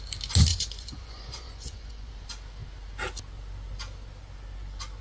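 Victorinox Huntsman Swiss Army knife's wood saw blade snapping open against its spring with one sharp click about half a second in, followed by a few faint ticks of the knife being handled.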